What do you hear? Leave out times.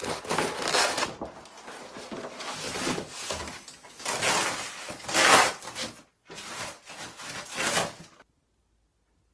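Unpacking a glass table top: corrugated cardboard and foam-sheet wrapping rustling and crinkling as they are unrolled and pulled away.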